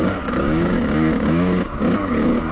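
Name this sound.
dirt bike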